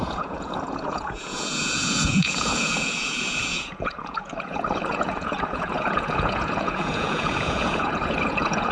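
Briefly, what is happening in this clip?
A diver's breathing heard underwater through the breathing gear.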